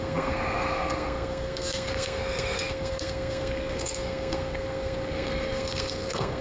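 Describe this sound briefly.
Disposable wooden chopsticks being split and handled, giving a few sharp, separate wooden clicks and taps.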